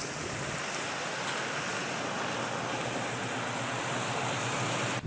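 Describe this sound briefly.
Steady rushing outdoor noise, like wind or distant surf, with a low steady hum underneath.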